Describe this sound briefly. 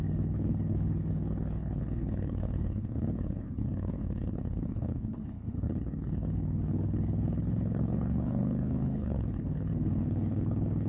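Triumph Scrambler 1200 XC's 1200 cc parallel-twin engine accelerating hard through the gears.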